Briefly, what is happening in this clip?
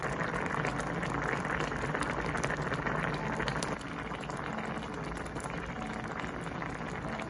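Budae jjigae broth at a rolling boil in a wide shallow pot: a dense, steady bubbling made of many small pops.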